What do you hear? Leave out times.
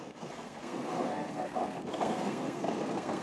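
Dog sled moving fast over packed snow.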